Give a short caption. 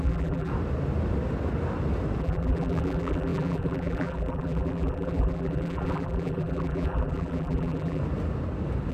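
Steady low rumble of a car driving at highway speed, heard inside the cabin: engine and road noise.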